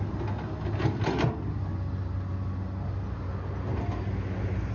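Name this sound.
excavator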